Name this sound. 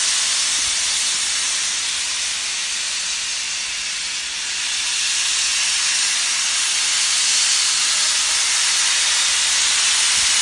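steam locomotive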